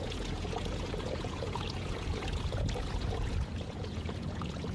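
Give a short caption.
Small rocky creek trickling and splashing steadily over stones.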